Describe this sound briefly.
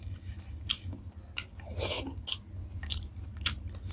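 Close-miked chewing of mouthfuls of rice and dal eaten by hand, with many short sharp mouth clicks and smacks scattered throughout. A steady low hum runs underneath.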